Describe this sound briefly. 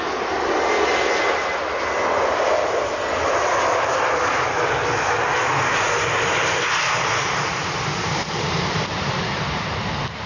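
Airliner passing close by on a landing or takeoff.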